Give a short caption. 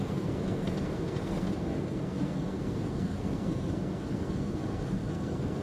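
Inside the cabin of a Boeing 767-300 on its takeoff roll and liftoff: the jet engines at takeoff thrust and the airframe's rumble, a loud, steady, low noise.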